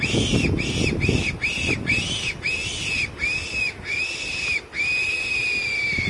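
Hand-blown fox whistle squealing in a run of short rising-and-falling squeals, about two to three a second, ending in one long drawn-out squeal. It is a predator call imitating a rabbit in distress to draw foxes in.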